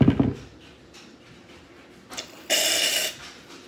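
Aerosol shaving cream can spraying foam: one loud hiss of about half a second, roughly three seconds in. It is preceded by a short rattling knock at the start.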